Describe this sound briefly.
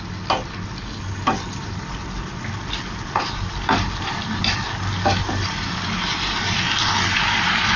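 Wooden spatula stirring grated carrot in a nonstick frying pan, with scattered light scrapes and taps.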